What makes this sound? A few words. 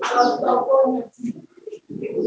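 voices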